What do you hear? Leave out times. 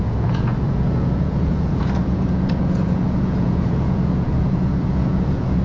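KiHa 185 series diesel railcar running, heard from inside the car: a steady low engine drone, with scattered clicks from the wheels over the rail joints.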